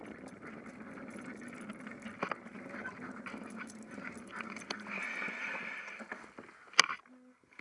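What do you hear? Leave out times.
Bicycle rolling along a concrete sidewalk: steady rolling and wind noise with scattered rattles and clicks.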